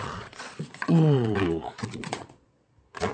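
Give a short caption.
Clear plastic blister packaging from a Pokémon trading card box crinkling and clicking as it is handled.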